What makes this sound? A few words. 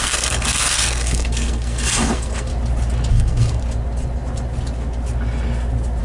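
card pack wrapper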